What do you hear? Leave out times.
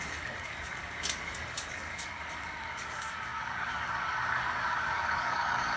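HO scale model freight train running on the track.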